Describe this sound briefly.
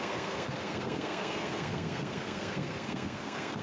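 Gusty wind buffeting the microphone over a steady, low engine drone.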